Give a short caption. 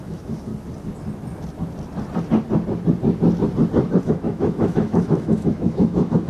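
Two Caledonian Railway steam locomotives double-heading a passenger train and working hard past at speed.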